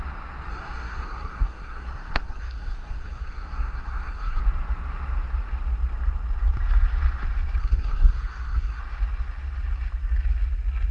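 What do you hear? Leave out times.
Skis sliding and carving over groomed snow, a steady scraping hiss that swells and eases with the turns, under a low rumble of wind on the action camera's microphone.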